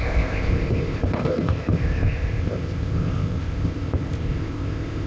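Car engine running at idle, heard from inside the cabin, with a few sharp clicks and knocks between about a half and two seconds in.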